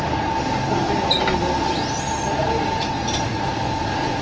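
Steady machine drone with a constant hum, broken by a few sharp metal clicks as a chuck key turns the jaws of a lathe's four-jaw chuck.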